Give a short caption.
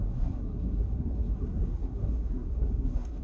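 Loud, steady low rumble of a Boeing 737-300 heard from inside the cabin over the wing, its CFM56 engines and airflow on short final.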